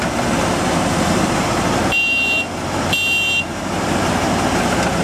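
Diesel engines of a combine harvester and a bogged-down tractor running hard as the combine strains to pull the tractor free of sticky mud; it does not budge. Two short, high beeps sound about a second apart, around two and three seconds in.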